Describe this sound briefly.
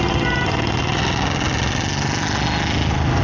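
Riding a motorcycle through city traffic: a steady, loud low rumble of engine and road noise.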